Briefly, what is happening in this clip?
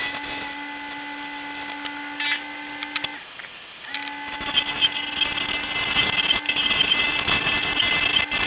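Wood lathe running with a steady motor hum while a turning tool cuts a segmented hardwood decanter neck, giving irregular scraping and rasping.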